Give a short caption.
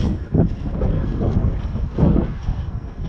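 Gusty wind buffeting the microphone.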